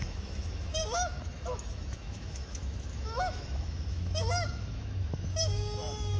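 Canada geese honking in repeated short calls about every second, agitated by a dog swimming in their water. A steady flat tone sounds in the background near the end.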